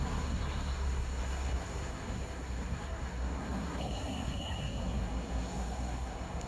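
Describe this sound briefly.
Steady low rumble of a car's engine and road noise heard from inside the cabin as it creeps through slow traffic.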